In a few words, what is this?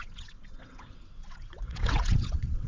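wind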